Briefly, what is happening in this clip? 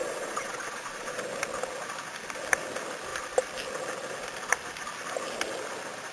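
Underwater water noise picked up by a snorkeler's camera.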